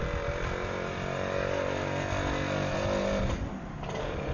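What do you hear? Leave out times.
A motor vehicle engine running with a steady pitch that rises slightly.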